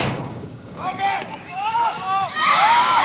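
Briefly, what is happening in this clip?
Football players shouting short calls to each other across the pitch.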